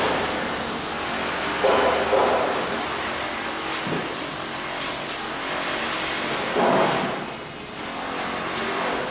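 A steady machine-like drone, the hum of a virtual factory's machinery, with a few louder swells about one and a half and six and a half seconds in.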